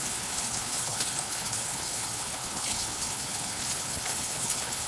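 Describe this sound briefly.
Bone-in rib eye steak searing in butter and olive oil in a smoking-hot skillet: a steady sizzle with a few sharper crackles.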